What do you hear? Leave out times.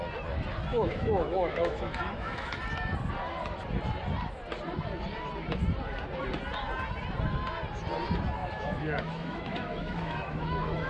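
Voices of players and spectators around a softball field.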